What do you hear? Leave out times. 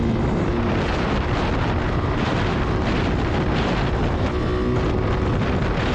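Italika RT200 200 cc single-cylinder motorcycle engine running hard on a top-speed run, with heavy wind buffeting the microphone.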